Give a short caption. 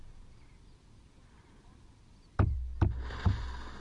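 Knuckles knocking on a plastic kayak hull in quick groups, about ten knocks, each leaving a low ringing from the hull: the warning paddlers give so surfacing humpback whales know the boat is there.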